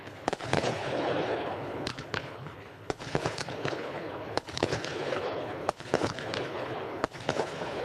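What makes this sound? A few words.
firework battery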